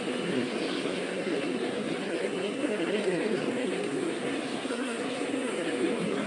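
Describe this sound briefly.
Outdoor bush ambience: a steady low rumble with scattered short bird chirps over it and a constant faint high whine.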